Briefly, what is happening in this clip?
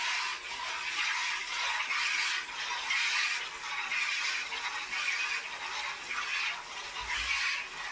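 Cow being milked by hand: rhythmic streams of milk squirting into a plastic bucket.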